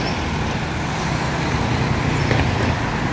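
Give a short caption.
Street traffic noise: a steady rumble of passing cars.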